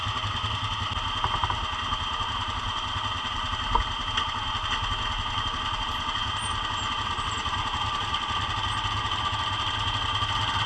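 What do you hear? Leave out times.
Single-cylinder ATV engines, a Honda Foreman and a Yamaha Grizzly, idling steadily.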